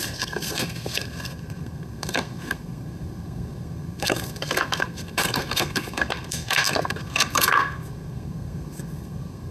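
Cardboard packaging and a small plastic adapter being handled: short rustles, taps and clicks, a few in the first seconds and a busy cluster between about four and eight seconds in.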